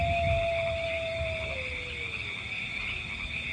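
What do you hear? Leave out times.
Night chorus of frogs: a steady, high-pitched trilling.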